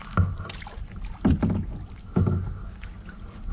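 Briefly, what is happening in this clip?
Canoe being paddled.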